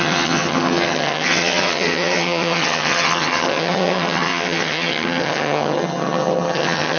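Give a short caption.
Several demolition derby cars racing around a figure-8 track, their engines revving up and down in overlapping rising and falling tones.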